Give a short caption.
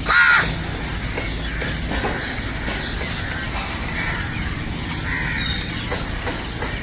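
A crow cawing.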